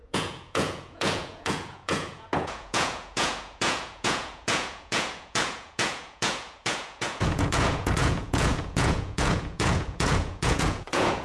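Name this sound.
hammer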